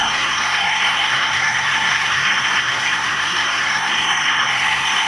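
Model diesel locomotive's sound decoder playing a diesel engine running sound through its small onboard speaker: a steady, hissy engine drone with a faint steady whine, thin in the low end.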